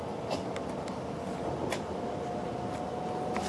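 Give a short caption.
Cabin noise inside an E5 series Shinkansen running on the line: a steady rumble under a faint whine that slowly rises in pitch as the train gathers speed, with scattered sharp clicks.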